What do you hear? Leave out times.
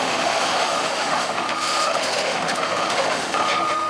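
Komatsu PC200LC-8 crawler excavator tracking over gravel with its six-cylinder diesel running.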